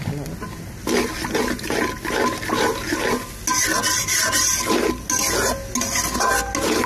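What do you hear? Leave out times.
Metal spatula stirring and scraping onion-spice paste around a large metal karahi while the paste sizzles in oil, the masala being fried down after a splash of water.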